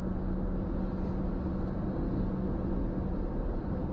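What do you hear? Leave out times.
Steady road and engine noise heard inside a car cruising at freeway speed.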